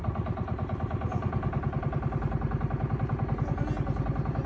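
Small engine of a motorized wooden river boat running steadily under way, a fast, even chugging.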